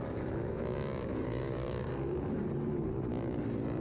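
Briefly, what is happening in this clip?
Motocross dirt-bike engines racing, revving so that their pitch climbs and drops over and over.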